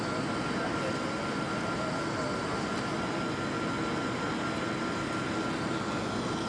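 Steady cabin noise inside a Boeing 737-300 on its descent to land: the CFM56-3 turbofans running and air rushing past the fuselage, with a steady engine whine on top.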